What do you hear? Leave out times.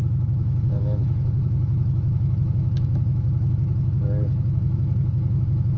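A vehicle engine idling steadily, a constant low hum with no revving. A few short, faint voice-like sounds come and go over it.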